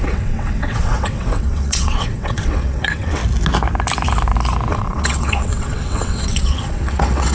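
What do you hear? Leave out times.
Close-up crunching and chewing of dry clay chunks: sharp, brittle bites with chewing in between.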